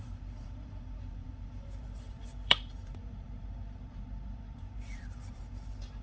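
A single sharp plastic click about two and a half seconds in: the flip-top cap of a gel moisturizer tube snapping open. A low steady room hum runs underneath, with faint handling noise later as the tube is pressed to the skin.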